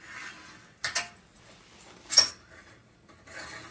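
Rustling and light knocks as a person wearing a backpack clambers into a fireplace, with a sharp metallic clink about two and a half seconds in.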